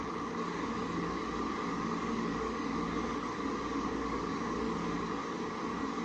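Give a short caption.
Steady hum and hiss of a running motorised appliance in a small room, with a few constant whining tones.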